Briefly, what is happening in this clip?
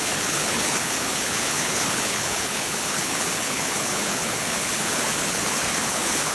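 Nunobiki Falls pouring down a rock face into its plunge pool: a steady, even rush of falling water.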